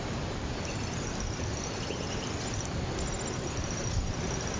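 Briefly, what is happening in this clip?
Steady outdoor background noise, with faint high-pitched trills repeating on and off above it.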